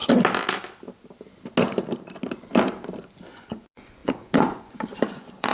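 Metal locking pins being pulled from a ClampZILLA 4-way panel clamp's adjustable tailpiece and set down on the bench top: several sharp metal clicks and clinks, one every second or so.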